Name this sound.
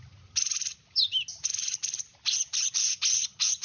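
songbird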